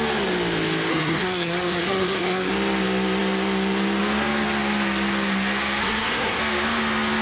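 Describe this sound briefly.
Mini rod pulling tractor's engine running flat out under load as it drags the pulling sled.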